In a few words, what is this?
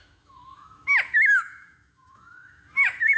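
laughingthrush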